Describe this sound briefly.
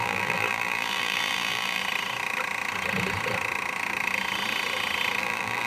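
Underwater recording during a scuba dive: a steady mechanical hum, typical of a camcorder's own running noise inside its waterproof housing.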